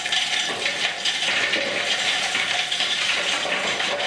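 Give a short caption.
Excavated rock spoil tipping out of a railway dump wagon through a steel grate, a long rushing, rattling pour of stone.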